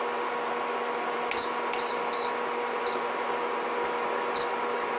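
Induction cooktop's control panel beeping: several short high beeps from about a second in, some with clicks, over a steady electrical hum. The hob is refusing to start, which the owner puts down to shorted rectifier diodes across its coil.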